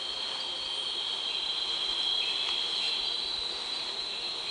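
Steady chorus of night insects calling: a continuous high-pitched drone on two close pitches, held without a break.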